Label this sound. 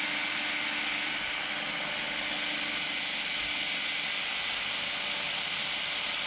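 electric drill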